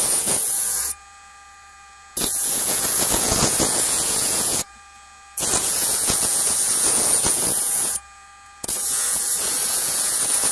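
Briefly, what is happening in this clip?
Steel cleaver edge being ground against a spinning P80-grit sandpaper disc on a horizontal disc grinder to grind out chips in the edge.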